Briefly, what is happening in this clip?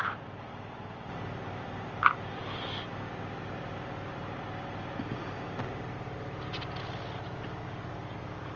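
A steady machine-like hum with several held tones, over which come scattered small taps, clicks and rubbing as hands roll modelling clay and press it onto a knife handle on a cutting mat.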